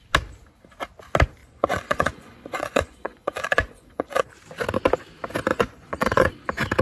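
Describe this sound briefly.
A knife blade cutting and scraping at the hard, dried shell of a calabash gourd bowl, a run of irregular short scrapes and clicks.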